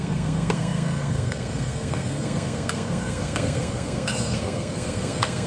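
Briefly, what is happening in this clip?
A long-handled metal spatula stirring and scraping diced potatoes with spices in a large iron kadhai, with frequent sharp clicks of metal on the pan over a steady sizzle.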